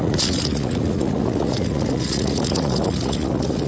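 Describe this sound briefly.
Wind rumbling on the microphone of a phone carried on a moving bicycle, mixed with tyre and road noise.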